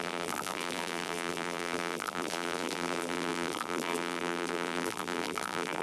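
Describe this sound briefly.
CD/DVD sorting machine running steadily, with irregular sharp plastic clicks and clacks as discs pass through its mechanism and drop into the bin.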